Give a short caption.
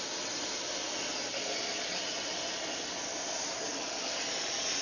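Tormach 1300PL CNC plasma table's torch cutting steel plate: the plasma arc and its air jet make a steady hiss. The hiss shifts abruptly in level a few times.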